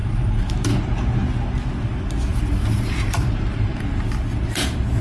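A deck of tarot cards shuffled by hand, with sharp card clicks about half a second in and three seconds in, and a louder one near the end, over a low steady rumble.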